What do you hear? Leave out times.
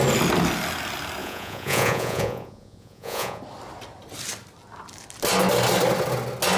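Angle grinder with a cut-off wheel cutting through a steel sawmill blade.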